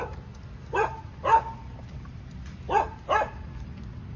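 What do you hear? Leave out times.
A dog barking off and on, about ten short barks in three bursts, over a low steady background rumble.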